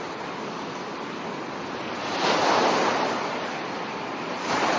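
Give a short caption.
Small waves washing up a sandy beach.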